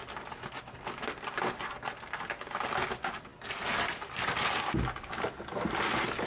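Clear plastic bag crinkling and crackling as a boxed network appliance is handled inside it, with a thump about five seconds in.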